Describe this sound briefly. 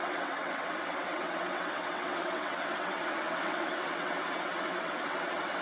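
A heavy truck's diesel engine runs and pulls uphill.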